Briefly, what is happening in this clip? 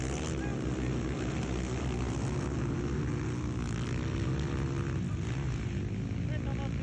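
230cc dirt bike engines racing, revving up and down as the bikes accelerate and pass.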